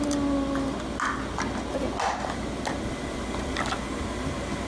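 A short hum that falls slightly in pitch, then four sharp clicks and knocks, the second the loudest, as cups and the phone are handled and set down on a kitchen counter.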